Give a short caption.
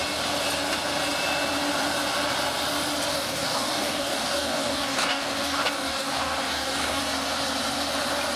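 JCB tracked excavator's diesel engine running steadily under load as it digs and swings, with a few short sharp knocks.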